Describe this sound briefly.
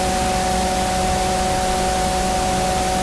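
Steady electrical hum of several constant tones over faint hiss: the recording's background noise, with nothing else sounding.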